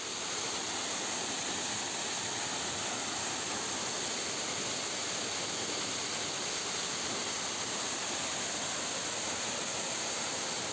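Waterfall pouring down a rock face and splashing onto the rocks below: a steady, dense rush of water.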